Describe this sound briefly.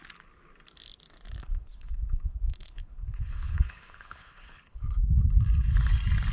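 Spinning fishing reel being worked, its mechanism giving a fine ticking, ratcheting sound. Two bouts of low rumble on the microphone.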